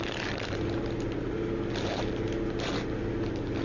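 A bag being handled, rustling and crinkling in short bursts: at the start, about two seconds in and again about a second later, over a steady low hum.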